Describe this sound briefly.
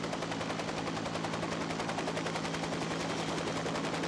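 Aircraft engines running at high power.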